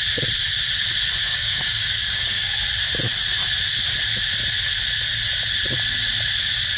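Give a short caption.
Steady, high-pitched insect chorus with a couple of fixed tones, over faint soft clicks and a few brief squeaks.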